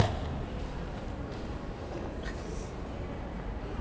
Rua Vergueiro - Paraíso, São Paulo - SP, 01504-001, Brasil - Centro Cultural São Paulo (CCSP)
Paisagem Sonora do Centro Cultural São Paulo, gravado por estudantes de Rádio, TV e Internet
Sexta Feira, 12/04/2019
12 April, 15:02